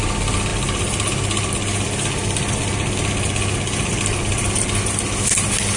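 Steady low machine hum, like a motor or engine running, with a few sharp clicks near the end.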